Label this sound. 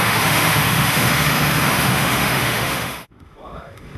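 kart engine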